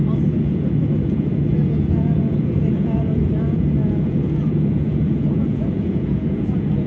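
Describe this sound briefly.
Steady low drone of a Boeing 737's jet engines at taxi power, heard inside the passenger cabin as the airliner rolls along the taxiway after landing, with faint cabin voices in the background.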